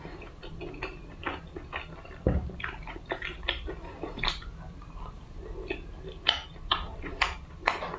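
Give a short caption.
Close-miked eating sounds: chewing with many small wet mouth clicks, smacks and crunches, coming irregularly throughout.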